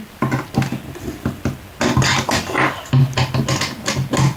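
Irregular clicks and taps of a metal hand tool prying and picking at small plastic toy parts on a tabletop, sparse at first and coming thick and fast from about one and a half seconds in.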